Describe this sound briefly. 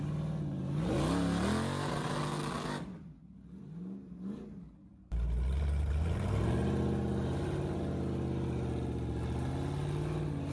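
A rock buggy's engine revving hard in bursts on a steep rock ledge climb. It runs steadily.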